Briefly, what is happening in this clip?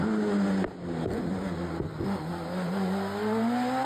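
Single-seater hillclimb racing car engine at high revs through a series of bends. The engine note drops as the car slows for the corners and climbs again as it accelerates.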